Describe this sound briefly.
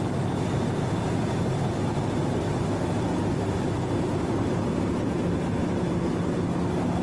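Class 50 diesel locomotive's English Electric 16-cylinder engine running steadily while it stands at the platform: a loud, even drone with a steady hum through it.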